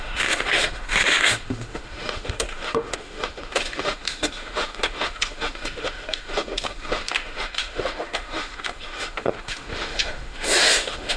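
Close-miked eating: crunching bites into whole raw red onion at the start, then chewing and gnawing on braised pork ribs, with a dense run of small mouth clicks and another loud stretch of crunching near the end.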